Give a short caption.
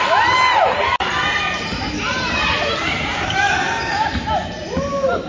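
Basketball shoes squeaking on a hardwood gym floor in many short rising-and-falling squeals, over crowd voices and shouts echoing in the gym.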